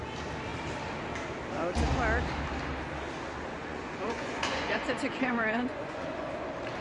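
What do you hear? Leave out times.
Ice rink game sound: spectators in the stands talking and calling out over a steady hall hum, with a few sharp knocks of sticks and puck on the ice.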